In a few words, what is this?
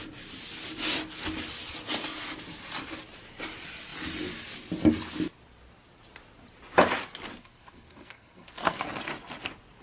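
sandpaper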